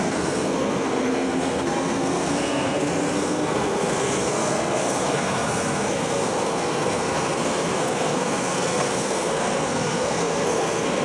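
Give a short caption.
Toei 5300 series subway train running through an underground station platform at speed without stopping: a loud, steady rolling rumble of wheels on rail with some wheel squeal and clatter, echoing in the station box.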